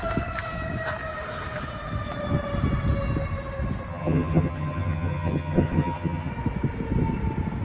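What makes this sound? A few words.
siren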